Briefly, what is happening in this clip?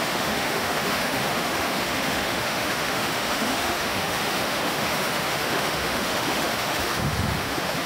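Shallow, clear stream flowing over and between stones, a steady trickling water sound.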